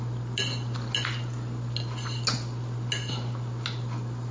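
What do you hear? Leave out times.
A metal fork clinking and scraping against a ceramic bowl while food is picked up.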